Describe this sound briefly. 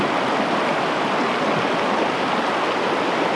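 Mountain river rushing steadily, a constant even sound of flowing water.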